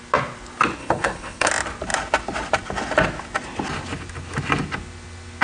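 Screwdriver unscrewing a screw in a car side-mirror housing: irregular light clicks and scrapes as the tip turns and shifts in the screw head.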